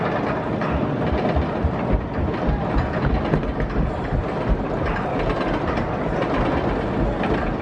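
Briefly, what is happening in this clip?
Arrow Dynamics mine train coaster's train running along its tubular steel track: a steady rumble with a rapid, continuous clatter.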